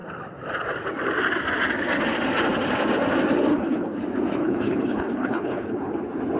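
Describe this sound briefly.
Jet noise from a Canadair NF-5's twin turbojets as it makes a close pass.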